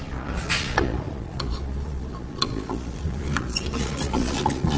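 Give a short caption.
Screwdriver working the mounting screw on a tractor rear work light's metal bracket: faint metal-on-metal scraping with scattered small clicks.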